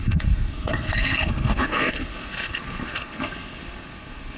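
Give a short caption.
Hands placing and shifting pieces of broken clay tile and soil around a drain pipe joint.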